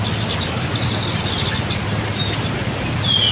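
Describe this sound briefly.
Wild birds calling.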